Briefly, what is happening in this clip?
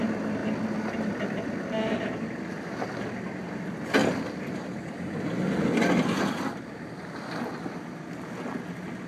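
Nissan Patrol 4x4's engine running at low revs as the vehicle crawls down a rutted dirt track, growing fainter as it moves away. A couple of sharp knocks and a louder rumble of tyres on the ruts stand out along the way.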